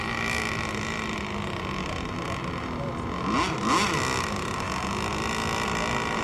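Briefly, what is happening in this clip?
Radio-controlled racing boat's motor running at speed across the water, its pitch swooping up and down a few times as it turns and passes.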